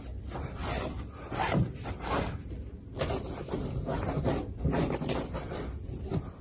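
A cloth rag scrubbing and wiping a greasy surface in short, irregular strokes.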